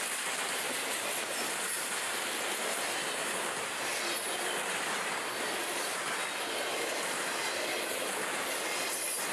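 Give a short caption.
Double-stack intermodal freight train's loaded well cars rolling past at speed: a loud, steady rush of steel wheels on rail with a run of clicks as the wheels cross rail joints.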